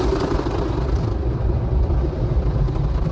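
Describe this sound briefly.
Automatic gantry car wash running over the car, heard from inside the cabin.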